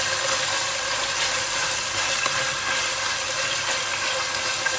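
Chicken pieces sizzling in hot oil in a non-stick pot, turned now and then with a silicone spatula, as they fry until firm. A steady hiss with small crackles and scrapes.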